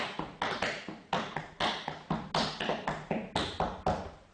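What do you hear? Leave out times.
Tap shoes striking a hard floor in tap dancing.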